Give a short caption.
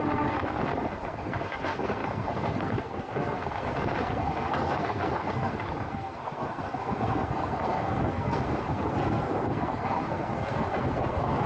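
Passenger train running at speed, heard from a coach window: steady rolling wheel-and-rail noise with clickety-clack over the rail joints.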